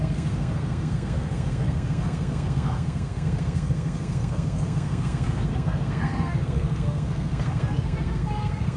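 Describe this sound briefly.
Steady outdoor traffic noise with a vehicle engine running.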